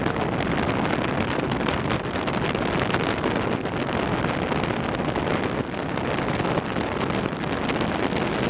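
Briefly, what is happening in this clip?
Steady, loud rush of wind buffeting the microphone on an open flex-wing microlight trike in flight.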